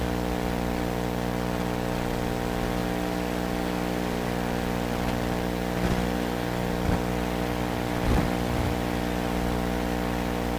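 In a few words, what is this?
drone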